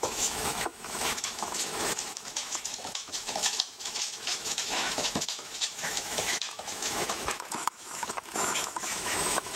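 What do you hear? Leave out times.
Rough collie puppies scuffling at play: faint, irregular clicking and pattering of paws and claws on a hard floor.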